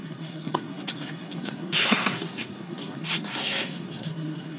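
Tennis rally: a few sharp pops of racquet strikes and ball bounces spaced a second or more apart, with a loud burst of shoes scuffing across the court about two seconds in and softer scuffs after.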